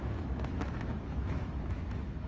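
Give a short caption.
Rumble of a massive chemical warehouse explosion, with scattered sharp pops and crackles through it, easing off slowly.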